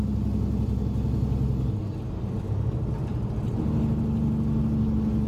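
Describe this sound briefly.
Heavy diesel truck engine running at highway speed, heard from inside the cab.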